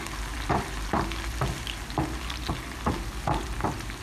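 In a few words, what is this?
frying pan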